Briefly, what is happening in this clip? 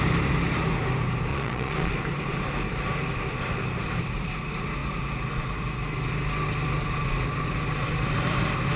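TVS Apache RTR 180 motorcycle's single-cylinder four-stroke engine running steadily at road speed, heard from the moving bike with wind rushing over the camera microphone.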